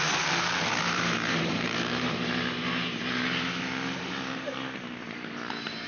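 Two dirt bike engines running at steady throttle as the bikes pass close by on a wheelie, loudest as they go past and then fading as they ride off.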